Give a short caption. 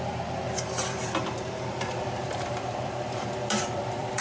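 A metal spoon clanks and taps against a skillet and the rim of an aluminium stockpot as fried sausage slices are tipped and scraped from the pan into the pot.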